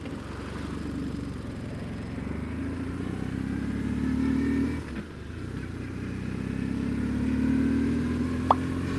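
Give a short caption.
BMW R1150GS's air-cooled boxer-twin engine accelerating through the gears.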